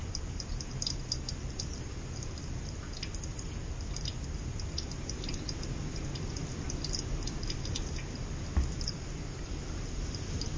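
Thin stream of water trickling from a faucet into a stainless steel sink, with irregular small ticks and spatters, and a single thump about nine seconds in. Air is still trapped in the supply hose, so the flow comes only as a weak trickle.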